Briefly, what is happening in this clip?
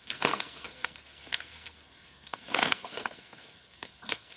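Dry bamboo leaves rustling and crunching, with sharp cracks of dry sticks, as dry wood is picked out of thick leaf litter by hand.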